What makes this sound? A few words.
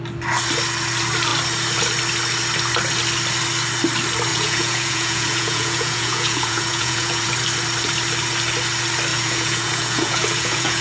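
water tap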